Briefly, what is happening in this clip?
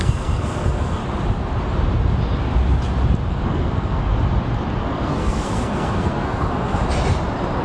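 City street traffic noise.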